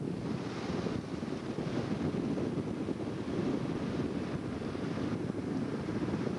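Wind buffeting the microphone of a camcorder held outside a moving car, a steady heavy low rumble. A brief click at the very start.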